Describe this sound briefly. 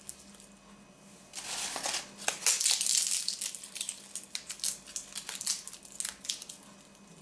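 Dry bay leaves crackling and rustling as they are broken up by hand and scattered over salted trout fillets.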